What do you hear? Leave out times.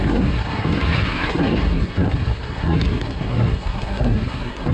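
Trek Fuel EX 8 mountain bike ridden along a dirt trail: tyres rolling with a steady run of rattles and clicks from the bike, under heavy wind buffeting on the microphone.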